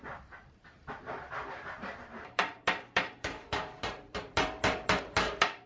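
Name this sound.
hammer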